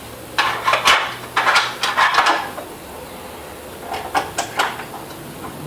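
Small screwdriver and screw clicking and scraping against the plastic console housing of an exercise bike as a screw is worked into place, in three short clusters of rattling.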